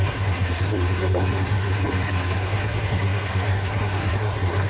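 A steady low hum with a faint even hiss over it.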